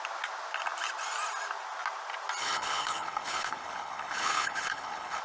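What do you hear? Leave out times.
Wooden parts knocking and clicking as the hook pieces of a wooden coat rack are fitted into the drilled holes of its rails.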